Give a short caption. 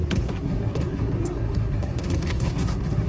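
A person eating a sandwich: chewing and small crackles and scrapes of the food and its wrapping in the hands, over a steady low hum inside a car cabin.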